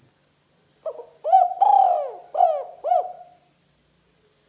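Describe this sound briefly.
Spotted dove cooing.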